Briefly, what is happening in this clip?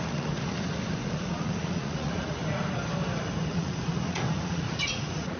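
Steady low hum of a busy coffee stall.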